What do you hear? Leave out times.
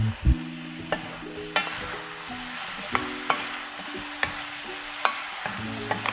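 Chicken pieces and sauce sizzling in a pot as they are stir-fried with a wooden spatula. Scattered sharp knocks and scrapes come through as the spatula strikes the pot.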